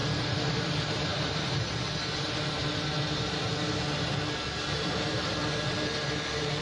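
Spindle of a 4-axis CNC router milling a block of white foam: a steady whirring hiss with a low hum underneath, unchanging throughout.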